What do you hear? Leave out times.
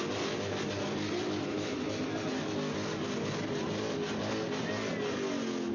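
Car engine running loud.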